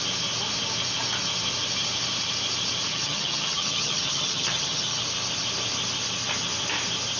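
A steady low mechanical hum with hiss, with a few faint clicks.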